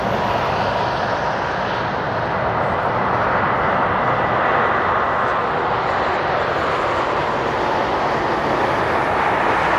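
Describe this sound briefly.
Steady highway traffic noise from cars and a tractor-trailer on a 6% interstate grade: tyre and engine noise.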